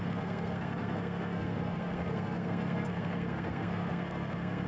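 Steady engine drone with an unchanging low hum, even in level throughout.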